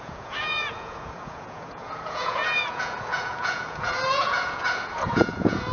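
Beavers gnawing and chewing wood from a peeled log, with a cluster of loud crunching bites near the end. Geese honk several times in the background.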